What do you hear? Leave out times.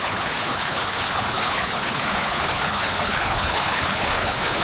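Water rushing steadily at a canal lock, a continuous roar like a weir.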